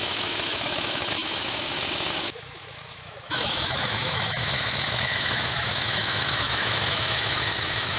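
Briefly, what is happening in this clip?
Portable band sawmill running: its small engine drones steadily while the band blade cuts through a timber beam, with a steady high hiss of sawing.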